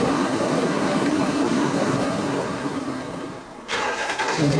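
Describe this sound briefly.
Dodge Ram 1500 pickup's engine revving up and down several times.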